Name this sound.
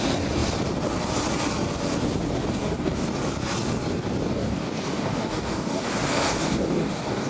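kart engine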